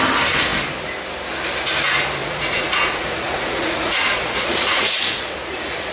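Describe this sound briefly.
Gloved punches landing on heavy punching bags.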